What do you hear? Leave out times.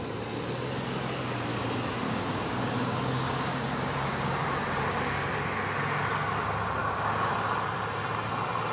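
A road vehicle passing.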